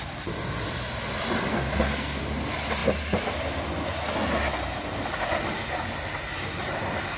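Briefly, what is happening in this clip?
High-pressure washer spraying water, a steady loud hiss.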